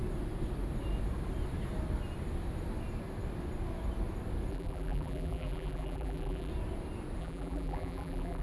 Bitan Rd., Xindian Dist., New Taipei City - Thunder sound
Bird calls, Thunder, Traffic Sound
Xindian District, New Taipei City, Taiwan